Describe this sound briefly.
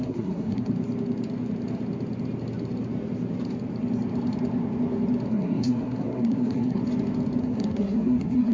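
Diesel railcar in motion heard from inside the passenger cabin.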